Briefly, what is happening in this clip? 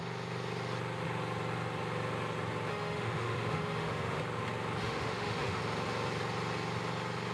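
V8 mud truck engines running through open headers, loud and steady at idle.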